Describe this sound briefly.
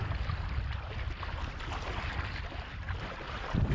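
Wind rumbling on the action-camera microphone over water splashing and lapping around an inflatable packraft as it is paddled into a headwind.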